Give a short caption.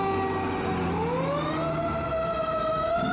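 Fire truck siren as a fire engine pulls out: one long tone that slides slowly down.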